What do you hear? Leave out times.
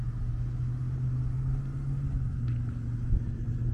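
Road traffic.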